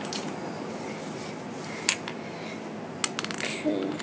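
Small plastic toy building bricks clicking as they are handled and fitted together: a sharp click about two seconds in and a quick run of clicks near the end.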